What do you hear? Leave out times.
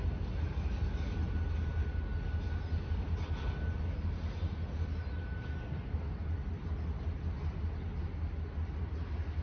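Freight train's covered hopper cars rolling past, a steady low rumble of steel wheels on rail.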